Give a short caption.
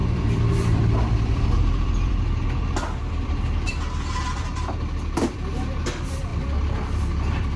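Dump truck's diesel engine idling steadily, with scattered knocks and clatter of wooden debris and junk being shovelled and thrown into its bed.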